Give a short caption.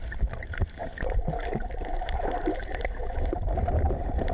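Muffled underwater sound of seawater moving around a submerged camera: a loud, steady low rumble and gurgling with scattered knocks.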